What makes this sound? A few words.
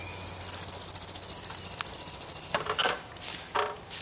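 bird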